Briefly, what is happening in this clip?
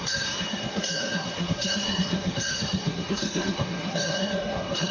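Narrow-gauge steam locomotive working a train, chuffing in a steady even rhythm.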